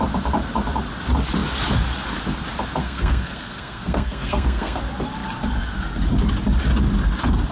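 Rushing water and wind buffeting the phone's microphone on a round river-rapids raft, with scattered knocks and bumps as the raft moves along the channel.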